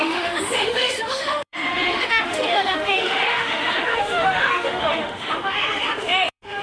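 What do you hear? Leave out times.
Crowd chatter: many women and girls talking over one another at once.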